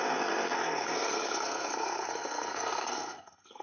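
Two-stroke chainsaw engine coming down from high revs and running on steadily, then the sound cuts off a little over three seconds in.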